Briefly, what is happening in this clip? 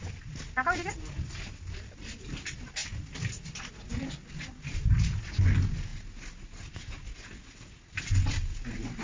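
Footsteps and handling knocks from walking through a narrow cave passage, with many short clicks and several heavy low thumps, and indistinct voices of other people in the background.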